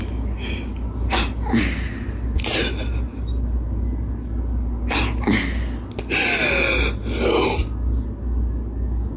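A dying elderly cat's gasps for air: short, sharp, irregular gasps, with a longer, louder one about six and a half seconds in that carries a falling moan. These are the laboured, agonal breaths of a cat whose organs are shutting down.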